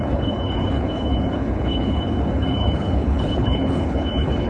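Steady low rumble of an indoor ice rink's background machinery, with a faint high-pitched tone that comes and goes.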